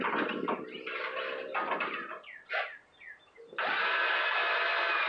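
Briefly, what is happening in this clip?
Power drill driving a screw into lumber.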